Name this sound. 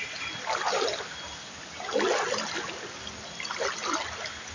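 wading footsteps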